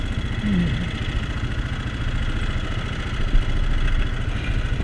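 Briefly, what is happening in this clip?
ATV engine: a few clicks.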